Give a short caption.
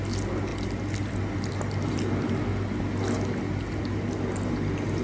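Vinegar poured in a thin, steady stream into a bowl of chopped onion, ginger, chili and raw fish, trickling and splashing onto the ingredients.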